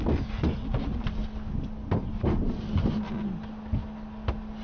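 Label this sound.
truck rack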